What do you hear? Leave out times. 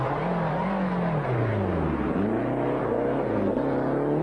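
Rally car engine revving hard, its note rising and falling over and over.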